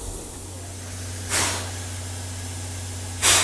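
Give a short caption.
C11 steam tank locomotive standing with steam up.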